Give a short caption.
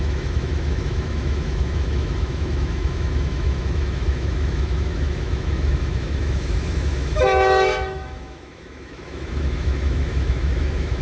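Norfolk Southern freight train rolling past with a steady low rumble.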